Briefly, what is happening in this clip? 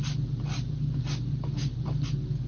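Large flat brush stroking on an oil-painted canvas.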